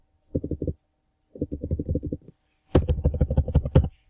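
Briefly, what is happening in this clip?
Typing on a computer keyboard: several quick bursts of keystrokes separated by pauses.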